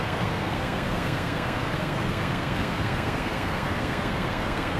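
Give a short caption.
A steady, even rushing hiss.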